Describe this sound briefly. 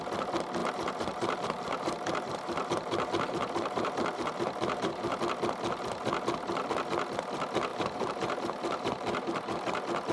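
BERNINA 780 computerised embroidery machine stitching out a metallic-thread design, a fast, steady, unbroken run of needle strokes.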